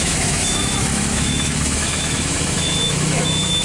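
A motor vehicle's engine running with a steady low rumble that swells slightly in the middle, and a faint high-pitched beep repeating about every 0.7 seconds.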